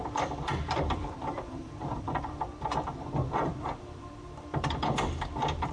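Jeep Cherokee steering column and its mounting hardware being handled and test-fitted under a Jeep Wrangler YJ dashboard: irregular metallic clicks, knocks and rattles, with a busier cluster near the end.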